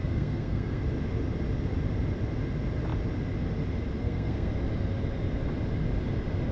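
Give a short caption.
Cabin noise inside a Boeing 737-800 on approach: a steady rush of airflow and engine noise from the CFM56-7B turbofans.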